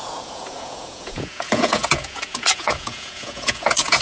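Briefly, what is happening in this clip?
Hard plastic battery-pack case being handled and turned over on a bench: a scatter of short clicks, knocks and rattles.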